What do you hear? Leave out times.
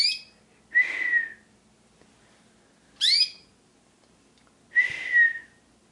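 A person whistling back and forth with small caged birds.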